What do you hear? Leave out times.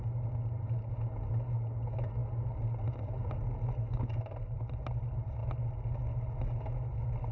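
Ride noise picked up by a handlebar-mounted GoPro on a moving bicycle: a steady low rumble of wind and road vibration, with frequent small clicks and rattles.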